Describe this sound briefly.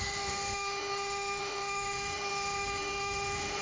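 CNC router spindle and end mill milling 10 mm aluminium plate: a steady high machining whine of several held tones over a hiss.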